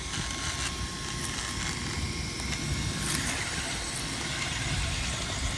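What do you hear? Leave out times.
Electric radio-controlled rock crawler on an Axial SCX10 chassis, driving over rocks and concrete rubble: a steady thin whine over a low rumble.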